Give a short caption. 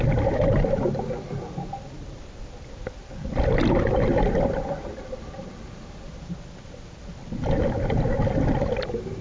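Scuba diver's regulator exhaust bubbles.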